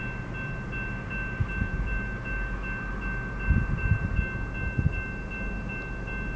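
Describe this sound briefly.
Railroad grade-crossing warning bell ringing steadily.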